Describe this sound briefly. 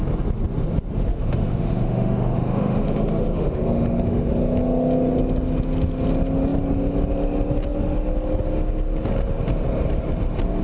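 2007 BMW Z4 M Coupe's 3.2-litre inline-six with an aFe intake, heard from inside the cabin under hard acceleration.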